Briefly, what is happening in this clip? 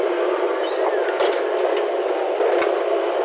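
JCB 3DX backhoe loader's diesel engine running steadily, heard thinly without its low rumble. Occasional sharp clanks stand out.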